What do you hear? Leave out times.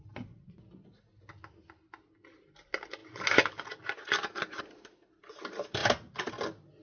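Foam for fluffy slime being stirred and folded in a plastic bowl with a spatula and a small stirrer: soft squishing and scraping with scattered clicks.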